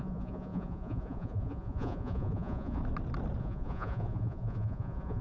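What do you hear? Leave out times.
Truck's diesel engine running steadily while driving, heard as a low rumble from inside the cab.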